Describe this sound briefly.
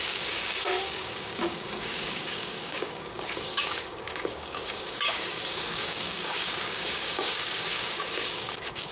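Okra, shallots and tomatoes sizzling as they fry in a stainless steel pan, with a spatula scraping and clicking against the pan as they are stirred.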